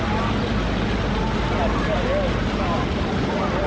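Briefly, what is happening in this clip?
Steady outdoor background noise, a constant low rumble and hiss, with faint distant voices in it.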